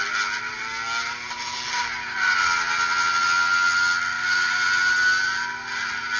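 High-speed pencil die grinder whining as its burr grinds inside a combustion chamber of an Oldsmobile 350 cast iron cylinder head. Its pitch sags about two seconds in as the bit loads up, then holds steady, and the tool stops abruptly at the end.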